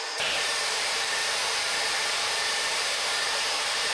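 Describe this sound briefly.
A CastoDyn powder flame-spray torch spraying metal onto a motorcycle crankshaft half turning in a metal lathe.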